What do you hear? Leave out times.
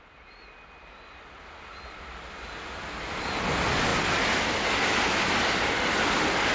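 A JR West Special Rapid Service electric multiple-unit train passing at speed on a through track.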